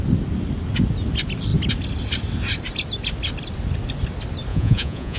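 Small birds chirping in quick, short, high notes, thickest between about one and a half and three and a half seconds in, over a low rumble.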